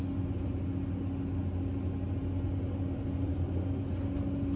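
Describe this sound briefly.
CAT 320C hydraulic excavator's diesel engine running steadily under load while the boom and bucket work, heard from inside the operator's cab.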